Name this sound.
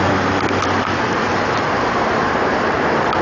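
traffic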